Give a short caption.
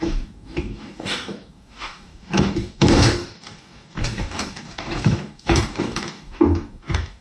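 Black plastic stretch wrap being handled and pulled at while unwrapping a shipped engine.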